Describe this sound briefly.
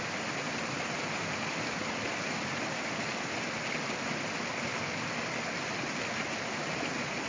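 Narrow waterfall pouring down a rock face and splashing onto the stones below: a steady, unbroken rush of falling water.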